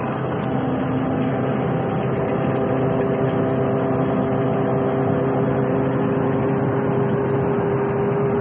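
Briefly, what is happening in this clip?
Grain threshing machine running steadily.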